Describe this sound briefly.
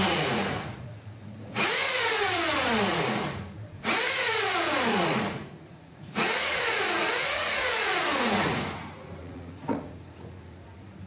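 Corded electric drill drilling into the ceiling: four short trigger pulls, each motor run winding down in falling pitch.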